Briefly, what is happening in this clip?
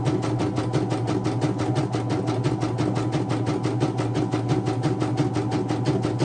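CNY portable computerized embroidery machine stitching a design, its needle running in a fast, even rhythm throughout. This is a test run after servicing the machine for a blank screen and skipping stitches.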